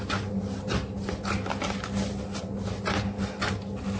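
A hand in a plastic glove kneading a mashed potato and breadcrumb dough in a plastic bowl: a series of faint, irregular pats and squishes.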